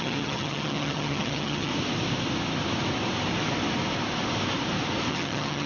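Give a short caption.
Heavy rain pouring steadily onto a walled concrete rooftop: a loud, even rush of falling water.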